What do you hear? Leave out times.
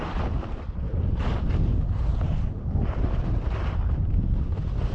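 Wind buffeting a GoPro microphone during a fast ski run, with skis scraping over hard-packed snow in short rasps.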